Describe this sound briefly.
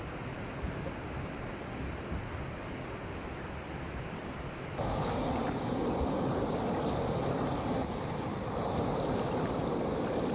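Steady rush of a small waterfall and rapids pouring over rocks.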